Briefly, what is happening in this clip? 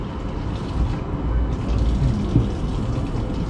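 Tap water running into a kitchen sink as mizuna greens are rinsed in a colander.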